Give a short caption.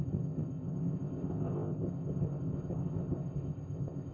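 Electric train running under power, heard from the driver's cab: a steady low hum over wheel-on-rail rumble, with a few faint knocks.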